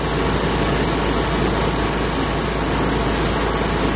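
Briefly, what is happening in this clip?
Steady, unbroken hiss of compressed air with a low motor hum: an air spray gun laying down base colour on a car bumper, with the blower of an inflatable paint booth running.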